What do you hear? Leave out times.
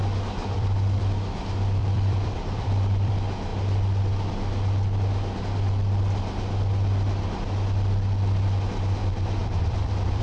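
Class 143 Pacer diesel railbus heard from on board, running along the track.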